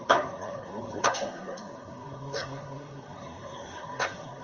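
Hand tools clicking and clinking on the metal motor shaft and fan-blade hub of an HVAC condenser fan assembly: about four sharp separate clicks spread over several seconds, with a steady low hum behind.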